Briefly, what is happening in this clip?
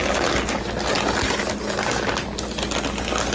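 Clear plastic popcorn bag crinkling and crackling in irregular bursts as it is squeezed, shaken and tipped up to pour the last popcorn into the mouth.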